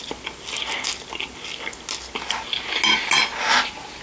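Close-miked eating of pasta, with soft mouth noises and chewing. About three seconds in, a metal fork clinks sharply twice against a ceramic plate as it is set down.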